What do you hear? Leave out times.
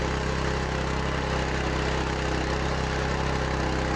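Chainsaw engine running steadily while ripping a hardwood log along its length.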